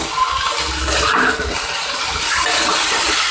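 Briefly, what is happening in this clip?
A metal spoon stirring cauliflower florets through masala in a metal pan: irregular scrapes, knocks and a ringing clink against the pan, over a faint sizzle of the frying masala.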